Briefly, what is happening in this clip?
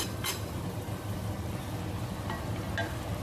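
Wooden spatula knocking against a stainless steel wok of mackerel cooking in sauce, over steady sizzling.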